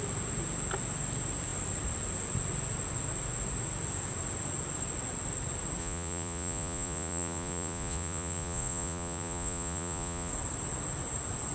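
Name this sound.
insects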